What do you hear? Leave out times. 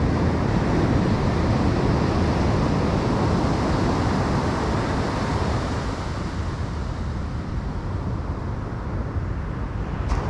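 Ocean surf breaking and washing up the beach, with wind buffeting the microphone as a low rumble.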